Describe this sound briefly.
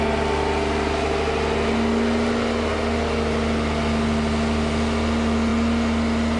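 A tracked carrier's engine running steadily.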